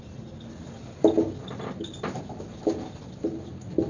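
Dry-erase marker writing on a whiteboard: a series of short squeaks and scrapes from the felt tip, about five strokes a second or less apart.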